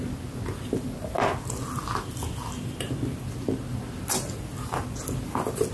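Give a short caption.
A person chewing a crumbly, powdery substance close to the microphone: irregular sharp crunches and wet mouth clicks.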